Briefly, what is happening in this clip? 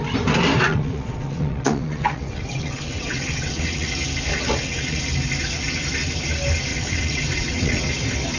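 A Metro-North M3 railcar's stainless-steel toilet flushing: a few knocks and clatter.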